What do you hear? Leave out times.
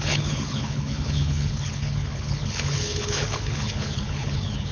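A young monkey biting and chewing watermelon, with scattered short wet crunches and mouth clicks, over a steady low hum.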